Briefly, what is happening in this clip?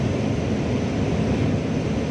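Loud, steady rush of a flood-swollen river's fast-flowing water.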